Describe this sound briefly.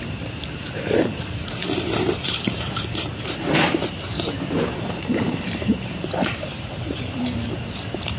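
Domestic cat chewing shrimp, with faint, irregular crunches and clicks as it bites through the shell.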